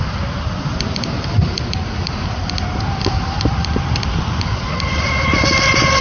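Twin brushless motors and props of an RC speed boat whining at speed out on the water, a faint high tone that grows louder near the end as the boat comes closer. Under it runs a low rumble of road traffic, with a brief thump about a second in.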